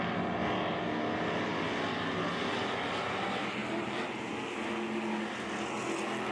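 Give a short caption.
A pack of dirt-track stock cars racing, their engines running together in a loud, steady drone.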